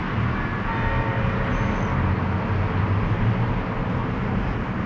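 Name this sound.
traffic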